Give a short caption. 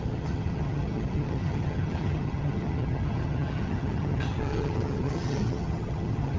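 Long CSX freight train rolling past, a steady low rumble of wheels on rail.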